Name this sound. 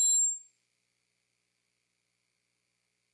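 PA system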